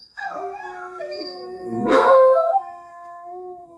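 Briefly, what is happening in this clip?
Dogs howling: long howls held on one pitch, several voices overlapping at different pitches.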